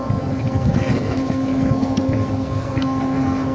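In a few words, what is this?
machine hum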